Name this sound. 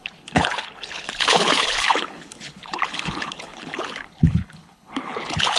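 fish splash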